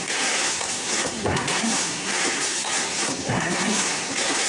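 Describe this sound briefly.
Power press running a progressive die, stamping pole clamps from metal strip.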